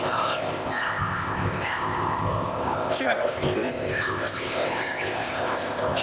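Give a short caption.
Basketball game sounds in a gym: a ball bouncing on the hardwood court amid a steady hubbub of players' and spectators' voices, echoing in the large hall.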